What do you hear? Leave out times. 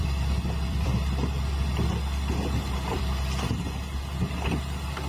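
Heavy dump truck's diesel engine running steadily while it raises its tipper bed.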